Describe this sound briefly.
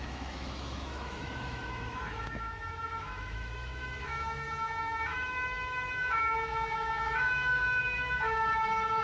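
French fire-rescue ambulance's two-tone siren, alternating between two notes, passing with traffic noise beneath.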